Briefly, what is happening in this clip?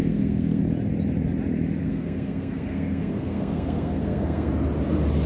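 A steady, low motor drone, like an engine running, with a light haze of noise around it and no sharp events.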